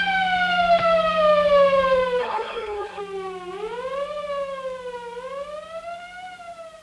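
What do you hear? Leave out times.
Ambulance siren wailing, its pitch sliding slowly up and down.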